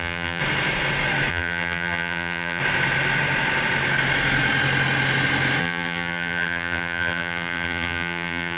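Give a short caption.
Red compact tractor's engine running steadily as it is driven over a field.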